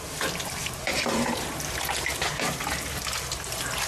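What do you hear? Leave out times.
A wooden spatula stirring a thick, simmering stew of sausage and bell peppers in a cast-iron Dutch oven.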